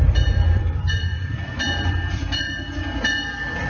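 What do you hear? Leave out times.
Rio Grande Ski Train diesel locomotives passing close by with a deep engine rumble.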